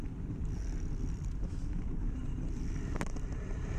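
Wind buffeting the microphone of a camera riding on a mountain bike, over the rumble of the tyres rolling on a dirt trail, with one sharp knock about three seconds in.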